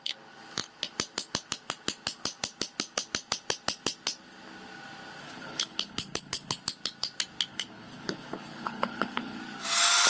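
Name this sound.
angle grinder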